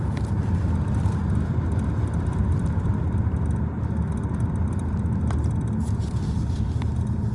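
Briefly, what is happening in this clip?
Steady low rumble inside a car's cabin, with a few faint clicks as trading cards are handled.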